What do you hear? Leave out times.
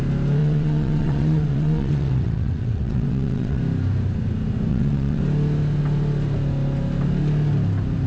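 Side-by-side UTV engine running as it drives a rough trail, its pitch rising and falling over and over with the throttle.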